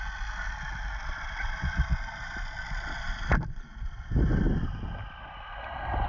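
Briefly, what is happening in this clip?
Boat engine heard underwater.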